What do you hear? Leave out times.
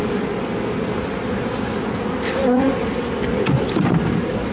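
Honey bees buzzing steadily around an open hive.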